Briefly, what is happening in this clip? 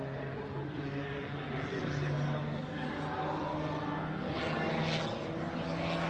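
Single-engine MXS-RH aerobatic propeller plane flying aerobatics with its engine running hard.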